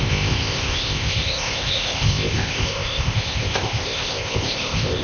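Outdoor background noise: a steady low rumble and hiss, with a faint click a little before four seconds in.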